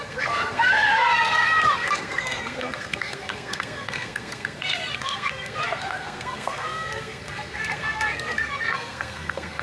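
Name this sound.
crowd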